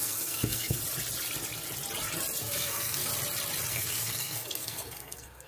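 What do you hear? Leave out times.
Water running and splashing into the inner tub of a top-loading washing machine while a hand scrubs the tub floor around the spin-shaft hub.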